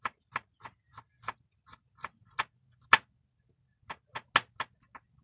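Kitchen knife slicing garlic cloves on a bamboo cutting board: a run of sharp taps of the blade on the board about three a second, a pause of about a second, then a shorter, quicker run.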